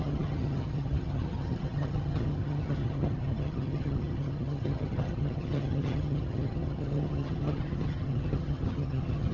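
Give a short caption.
Narrow-gauge steam train's open passenger car rolling steadily along the track, its wheels on the rails giving a continuous low rumble with a few scattered clicks.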